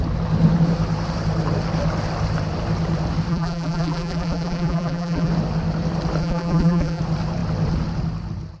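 Suzuki outboard motor running steadily at trolling speed, a constant low hum with the hiss of wake water and wind over it. It breaks off abruptly for an instant near the end, then carries on.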